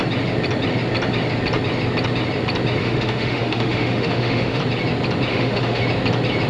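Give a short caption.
Sound spectrograph running as it draws a spectrogram on the paper on its drum: a steady hum with a fast, even clicking.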